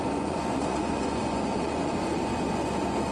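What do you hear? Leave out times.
Airbus A320 cabin noise in the climb after takeoff: the jet engines' steady rush with a constant high whine over it, heard from a window seat beside the wing. A few faint ticks are heard now and then.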